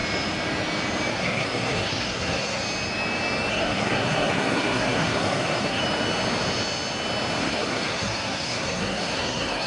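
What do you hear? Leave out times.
Antonov An-26 turbine engine spooling up.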